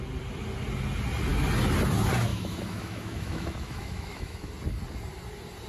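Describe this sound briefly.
Container freight train passing through.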